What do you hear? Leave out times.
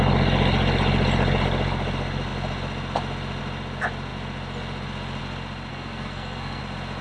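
Kioti compact tractor's diesel engine idling steadily.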